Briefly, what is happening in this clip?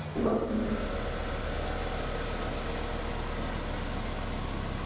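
Diesel engine of a Caterpillar single-drum road roller running, with a fast, steady low pulsing throughout.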